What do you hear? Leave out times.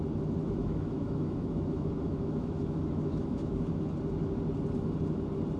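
Inside the cabin of a Boeing 737-500 on the ground, its CFM56-3 turbofan engines run at low power. The sound is a steady rumble with a low hum.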